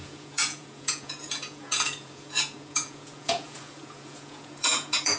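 Scattered light clinks and taps of a utensil against glass and dishware at the blender, with a louder cluster of knocks about four and a half seconds in, over a faint steady hum.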